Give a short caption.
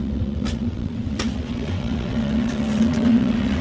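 Plastic stretch wrap being slit and torn off a pallet.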